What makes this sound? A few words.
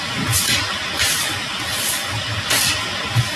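playing cards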